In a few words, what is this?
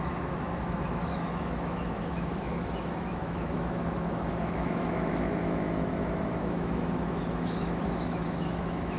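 birds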